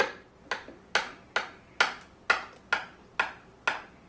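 Small steak knife sawing through the crust of thick white bread slices: about ten quick cutting strokes, roughly two a second.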